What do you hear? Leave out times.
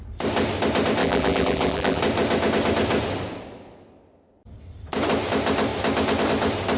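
Rifle fire: long strings of rapid, evenly spaced shots.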